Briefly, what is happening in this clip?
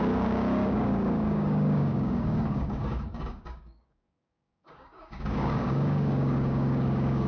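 A 1972 MGB GT's 1.8-litre B-series four-cylinder engine, newly fitted with a modified Peter Burgess cylinder head, starting for the first time.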